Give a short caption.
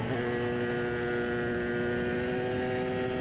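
Cagiva Raptor 125's two-stroke single-cylinder engine running steadily at cruising speed on the road.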